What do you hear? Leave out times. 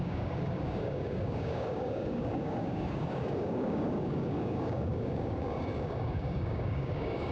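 F-22 Raptor's twin Pratt & Whitney F119 afterburning turbofans at full power with afterburner through takeoff and a steep climb-out. The jet noise is loud and steady.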